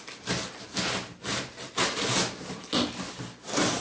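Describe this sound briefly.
Cardboard shipping box being slit along its taped seam and pulled open by hand: an irregular run of scrapes, rips and knocks of cardboard and packing tape.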